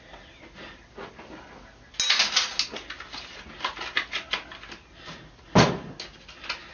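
Clattering and clicking of hard plastic and metal parts as a small microwave fan motor assembly is handled, with a loud rattle about a third of the way in. Near the end comes a single sharp knock as a cordless drill is set down on the workbench.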